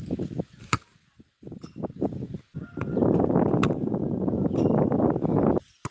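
Loud, rough rumbling noise outdoors, with a sharp thud of a football being kicked a little under four seconds in.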